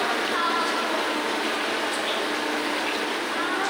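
Indistinct background chatter, with a few faint voice fragments about half a second to a second in, over a steady hum of room noise.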